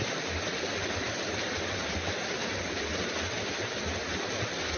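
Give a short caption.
Small creek running steadily: an even, unbroken rush of flowing water.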